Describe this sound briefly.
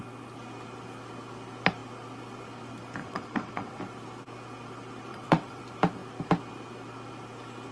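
Stone pestle knocking and grinding in a volcanic-stone molcajete, mashing roasted tomatillos into salsa.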